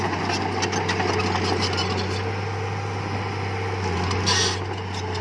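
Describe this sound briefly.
Diesel engine of a heavy earthmoving machine working under varying load. Its low drone steps up and down in pitch several times, with rattling and scraping over it.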